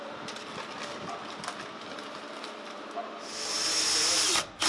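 Cordless drill driving a screw through a door hinge into the jamb. The motor runs steadily for about a second starting about three seconds in, stops with one quick blip, then runs again steadily until near the end.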